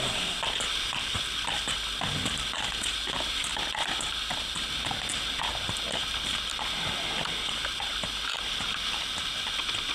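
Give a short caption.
A trotting horse's hooves clip-clopping on a tarmac lane.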